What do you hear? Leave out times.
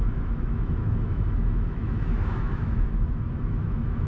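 Steady low road and engine rumble of a car driving along, with several short whooshes of other vehicles going past.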